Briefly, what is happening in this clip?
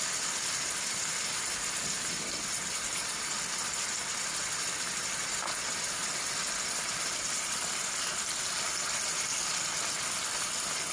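Tempe frying in a small camping pot on a portable gas stove.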